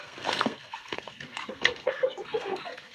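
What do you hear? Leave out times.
Caged francolins (teetar) clucking and calling in short notes, among sharp clicks and rattles of the wire cages being handled as the birds are fed.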